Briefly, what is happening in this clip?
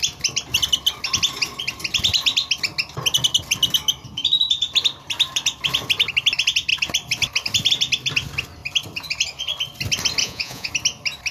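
European goldfinch twittering: rapid runs of high chirping contact calls, the calls goldfinches use to call to one another, broken by short pauses.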